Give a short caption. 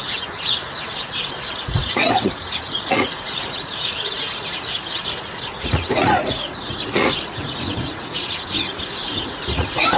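Irregular soft smacks and sharp clicks of hands folding and pressing butter-soaked yufka dough sheets down onto a wooden table, about twenty over the span, unevenly spaced.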